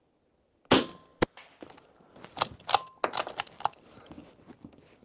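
De Lisle carbine, a fully suppressed .45 ACP rifle on an SMLE bolt action, fires one quiet shot about a second in. About half a second later comes a sharp crack of the bullet striking downrange. Then a run of metallic clacks follows as the bolt is worked.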